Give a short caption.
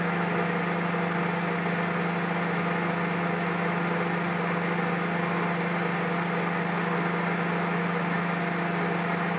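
FRIAC microwave oven running, a steady low hum with fan noise, as it heats a bag of microwave popcorn. A few faint ticks come now and then.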